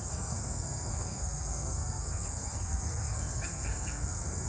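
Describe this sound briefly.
Steady high-pitched insect chorus, with a few short bird chirps.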